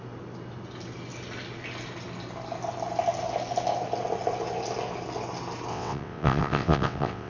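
Coffee poured from a French press into a mug: a steady splashing stream with a held ringing note in the mug for about four seconds, stopping just before the end. Then a quick run of sharp knocks, the loudest sound.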